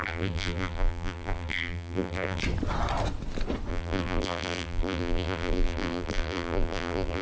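Close-miked mouth sounds of eating a soft mousse cake topped with chocolate cookie crumbs: wet smacking and chewing clicks, many in a row, with a brief rustling noise about halfway through, over a low steady rumble.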